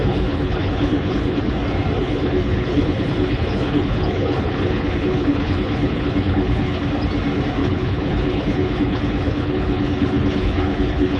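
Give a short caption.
Amtrak Texas Eagle passenger train rolling along the track, heard from on board: a steady rumble of wheels on rail with a steady hum under it, no rhythmic rail-joint clicks.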